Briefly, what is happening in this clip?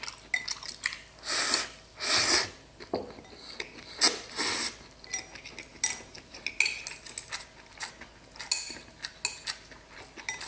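Wooden chopsticks clicking and scraping against a ceramic bowl of rice noodles, in many short, irregular clicks.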